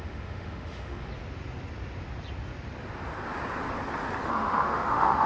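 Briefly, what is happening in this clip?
City traffic.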